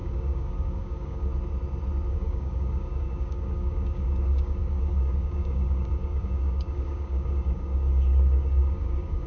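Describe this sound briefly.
Rally car engine idling at a standstill, heard from inside the cabin as a steady low rumble.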